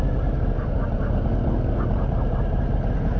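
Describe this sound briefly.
Motorcycle engine running steadily while riding at road speed, a loud, low engine note with road noise.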